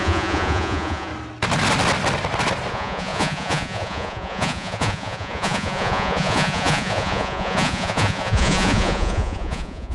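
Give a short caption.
Archive war-film soundtrack.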